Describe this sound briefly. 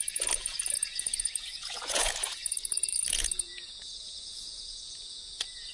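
Insects chirring steadily in the riverside grass, a fast pulsing trill that runs throughout.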